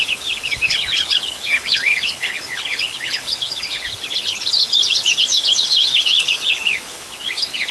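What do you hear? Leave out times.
Songbirds singing in a dense, overlapping chorus of quick high chirps and trills, with no pause.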